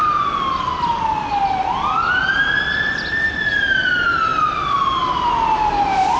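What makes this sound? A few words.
fire engine siren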